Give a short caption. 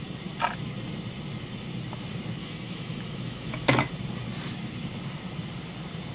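Kitchen knife chopping a red onion on a plastic cutting board.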